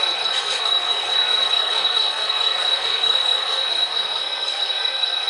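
HO-scale SD40T-2 model's sound decoder playing its diesel-locomotive engine sound loudly through the model's small speaker, with a steady high whine over a hiss. A lower hum drops away about three-quarters of the way in.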